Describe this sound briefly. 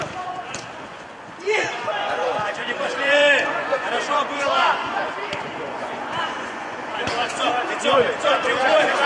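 Players' voices shouting and calling across a minifootball pitch, broken by short knocks of the ball being kicked and bouncing on artificial turf.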